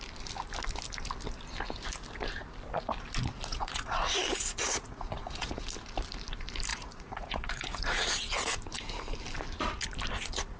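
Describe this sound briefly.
Close-miked eating of a braised pig's trotter.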